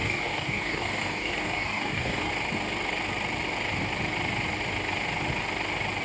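A burning car, heard from a distance: steady crackling and small pops over a constant hiss, with no large bang.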